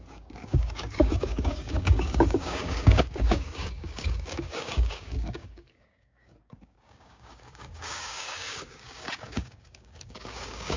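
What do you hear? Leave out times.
Packaging being handled in a cardboard box: crinkling, scraping and rustling of cardboard, bubble wrap and polystyrene foam.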